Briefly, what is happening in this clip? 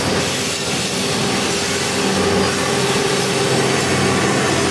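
Loaded Union Pacific coal trains climbing a grade: diesel locomotive engines working under load with a steady drone, over the rumble of the loaded coal cars rolling on the rails.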